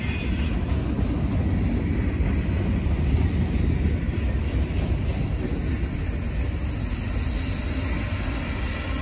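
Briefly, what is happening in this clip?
Covered hopper cars of a freight train rolling past at close range: a steady low rumble of steel wheels on the rails, with some high wheel squeal.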